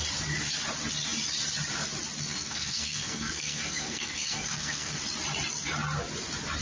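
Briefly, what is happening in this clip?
Water spraying steadily with a hiss, a low hum running beneath it.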